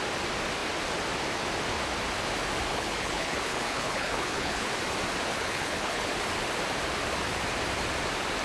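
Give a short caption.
Steady rushing of a mountain river's water, the Híjar running with a good flow.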